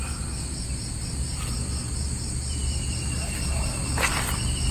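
Steady, faint chorus of insects: a continuous shrill buzz over an evenly pulsing trill. A brief faint rustle comes a little after four seconds in.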